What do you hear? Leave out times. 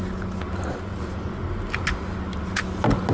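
Seat-belt latch plate clicking into a rear seat-belt buckle to test that it latches: several sharp plastic-and-metal clicks with handling sounds.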